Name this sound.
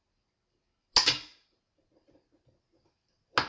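electric motor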